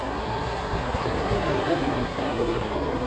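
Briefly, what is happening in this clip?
Sea surf breaking and washing against the rocks at the foot of a jetty, rising and falling in irregular surges. Strong wind buffets the microphone.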